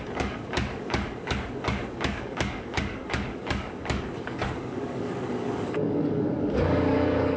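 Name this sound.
power hammer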